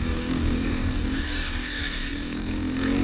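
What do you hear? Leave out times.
Yamaha Raptor 250 quad's single-cylinder four-stroke engine under racing throttle, revving up and easing off again and again as it is ridden around a dirt motocross track.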